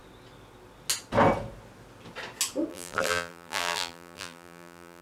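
A run of clacks and knocks from hairdressing tools and clips being handled on a tabletop: a loud knock about one and a half seconds in, then several smaller clacks and a second loud one just past three seconds, stopping a little after four seconds.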